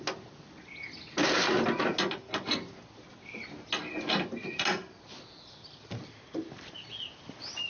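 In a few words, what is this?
grass collector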